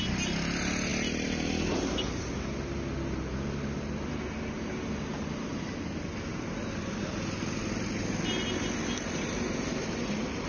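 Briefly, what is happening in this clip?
Street traffic on a busy city road: cars and motorcycles passing steadily.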